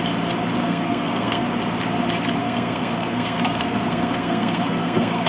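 Glue being spread onto a wooden pinblock piece: faint, scattered small ticks and rubbing over a steady low hum.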